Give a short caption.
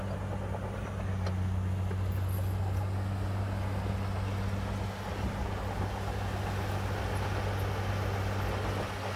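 Komatsu D53P bulldozer's diesel engine running steadily under load.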